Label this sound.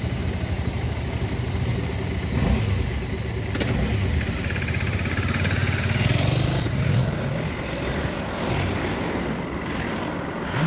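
railbus engine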